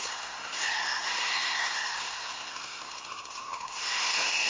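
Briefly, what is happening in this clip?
Electric polisher with a buffing wheel spinning up after a few light clicks.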